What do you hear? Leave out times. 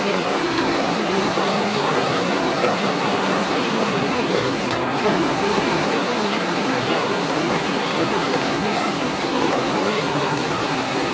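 Heavy rain falling on a moving car's roof and windows, heard inside the cabin, with a steady hiss of tyres on the flooded road.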